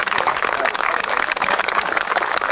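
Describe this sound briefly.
Indistinct crowd of spectators talking at once, no single voice clear, with a dense patter of clicks through it.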